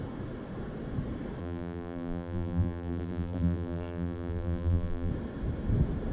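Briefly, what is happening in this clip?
Wind on the microphone.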